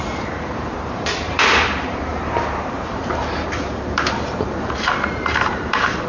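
A hand working in a car's engine bay: one sharp click about one and a half seconds in, then a run of small clicks and taps in the last two seconds, as engine-top parts are handled.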